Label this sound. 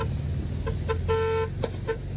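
bulldozer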